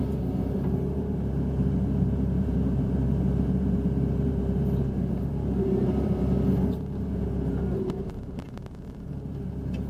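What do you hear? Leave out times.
Hitachi Zaxis 60USB mini excavator's diesel engine and hydraulics running steadily under digging load, heard from inside the cab.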